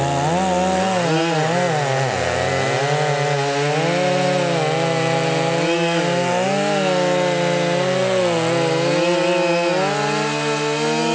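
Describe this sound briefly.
Two large two-stroke chainsaws, a Stihl MS 881 and a Holzfforma G660 copy, cutting through an oak log at the same time at full throttle. Their engine pitch keeps dipping and recovering as the chains bite into the wood.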